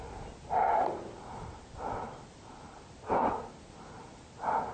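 A person breathing hard close to the microphone, four loud breaths about a second and a quarter apart, with a brief click about a second in.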